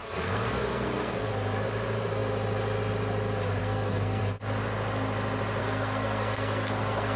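Backhoe loader's diesel engine running steadily at a constant speed, with a brief dropout about four and a half seconds in.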